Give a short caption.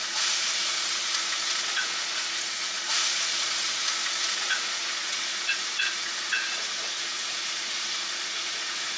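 Chopped red onions sizzling in hot oil in a stainless steel pan: a steady hiss with a few small crackles.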